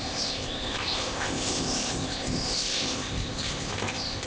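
Birds chirping and twittering in the background in short, high calls, with a few faint clicks from handling small craft materials, one about a second in and one near the end.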